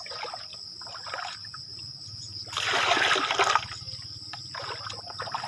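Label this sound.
pouring water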